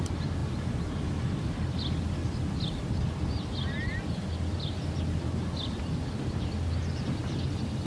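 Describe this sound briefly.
Outdoor ambience.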